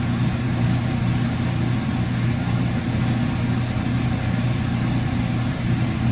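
Steady low hum with an even faint hiss: room tone.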